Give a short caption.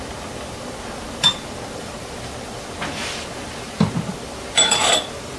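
Metal spoons clinking against a glass measuring cup: a few separate light clinks.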